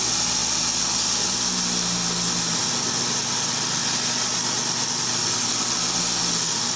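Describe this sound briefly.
Belt grinder running steadily, its abrasive belt grinding a small steel knife blade pressed against it.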